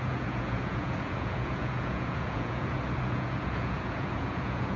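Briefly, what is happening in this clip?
Constant urban background noise with a steady low mechanical hum, like traffic and building machinery.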